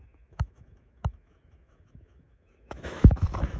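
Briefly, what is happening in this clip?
Irregular footsteps crunching on dry leaves and fallen twigs, with sharp clicks and rustles. They come in a few short bursts separated by quieter stretches, with one near-silent gap holding only a couple of isolated clicks.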